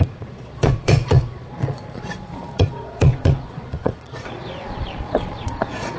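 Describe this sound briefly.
Kitchen knife chopping yardlong beans on a round wooden chopping block: sharp, irregular knocks, often in quick runs of two or three.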